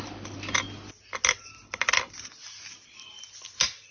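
Baked polymer clay pieces clicking as they are set down on a hard work surface: a few light, sharp taps at uneven intervals, the loudest near the end.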